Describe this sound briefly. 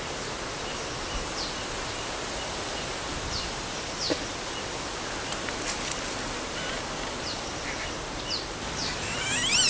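Outdoor ambience with short, high bird chirps scattered over a steady background hiss, and a few brief rustles.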